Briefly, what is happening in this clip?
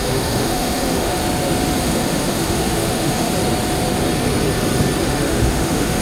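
Steady jet aircraft noise: an even rush with a constant high whine running through it.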